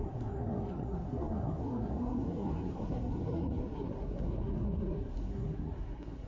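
Thunder rolling for several seconds, swelling about one and a half seconds in and easing off toward the end, over steady rain.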